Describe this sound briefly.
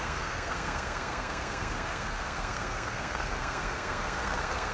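Steady rain falling on wet paving and playground equipment, an even hiss with a constant low rumble underneath.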